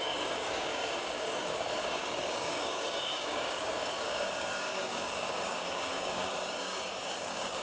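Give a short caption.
Makita sliding compound miter saw running with a cheap discount-store 60-tooth crosscut blade, sawing through cherry wood.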